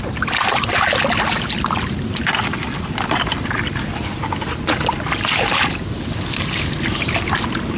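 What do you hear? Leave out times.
Shallow water splashing and sloshing in short, irregular bursts.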